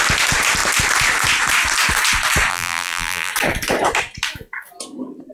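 Audience applauding, many hands clapping fast, dying away about four seconds in, with a few last scattered claps.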